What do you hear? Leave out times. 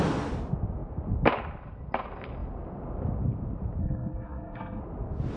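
Samsung Galaxy Note 1 hitting concrete face-down after a drop of about five feet.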